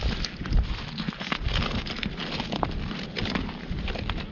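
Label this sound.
wind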